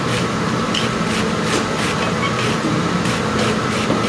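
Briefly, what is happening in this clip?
Power hammer running, striking hot steel with rapid, evenly spaced blows over a steady machine hum.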